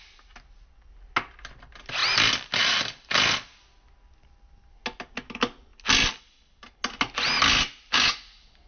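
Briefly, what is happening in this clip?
Cordless impact driver running in a long series of short bursts, driving and snugging the bolts on a transfer case's split case halves in a crisscross pattern.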